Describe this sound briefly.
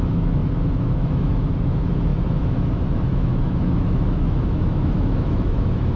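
In-cabin sound of a BMW X5 (E70) with its 3.0-litre straight-six diesel cruising at about 200–220 km/h: a steady, even drone of engine, tyres and wind that holds unchanged.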